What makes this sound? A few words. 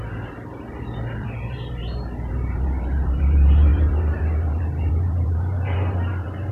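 rumble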